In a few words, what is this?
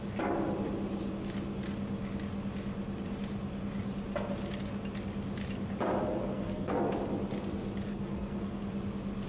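spray can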